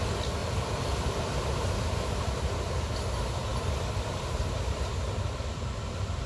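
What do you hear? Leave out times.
Heavy diesel truck engines running steadily, a continuous low rumble with no change in speed.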